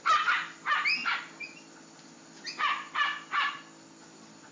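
Small dog yapping in short, high-pitched yelps: a quick run of four near the start and another run of four about three seconds in.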